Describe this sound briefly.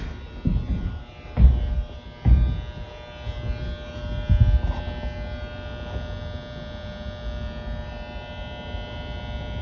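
A steady electrical buzz made of several held tones, running throughout.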